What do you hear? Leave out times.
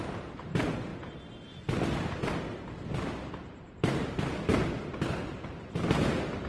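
Aerial fireworks bursting in a steady barrage.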